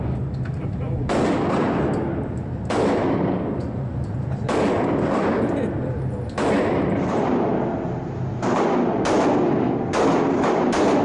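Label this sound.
gunshot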